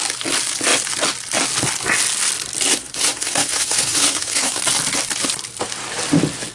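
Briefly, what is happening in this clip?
Plastic stretch wrap and packing tape being cut and torn off a cardboard parcel.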